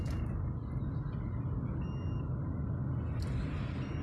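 Car cabin road noise while driving on a wet road in the rain: a steady low rumble of engine and tyres. A short high tone sounds twice, about two seconds apart, and a brief hiss comes just past the middle.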